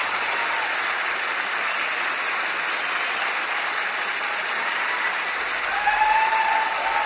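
Audience applause, steady throughout.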